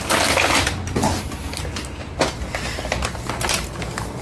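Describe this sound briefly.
Handling noise from a cardboard box and its plastic packaging as a motorcycle muffler is moved about.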